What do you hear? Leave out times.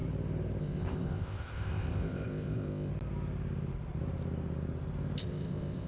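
Yamaha MT-07's 689 cc parallel-twin engine running steadily at low city speed, heard from the rider's camera.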